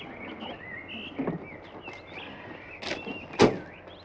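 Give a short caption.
Birds twittering, with a few sharp clicks and knocks as the door of a vintage open sports car is opened and shut.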